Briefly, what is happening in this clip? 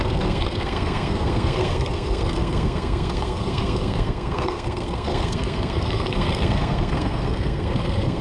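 Mountain bike descending fast on a gravel forest road: a steady rumble of tyres and frame vibration over the gravel, overlaid with heavy wind buffeting on the camera microphone.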